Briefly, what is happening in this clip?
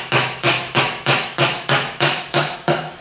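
A hand tool knocking repeatedly inside a cast-iron steam-engine cylinder casting.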